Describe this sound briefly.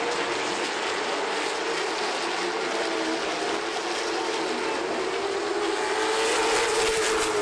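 Late model stock cars' engines running at racing speed, one steady engine note with a slight dip and a rise under the noise of the field.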